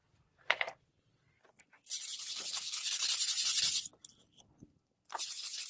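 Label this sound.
scrubbing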